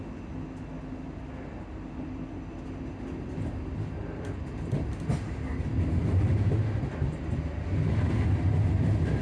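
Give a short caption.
Class 334 electric multiple unit heard from inside the carriage while moving.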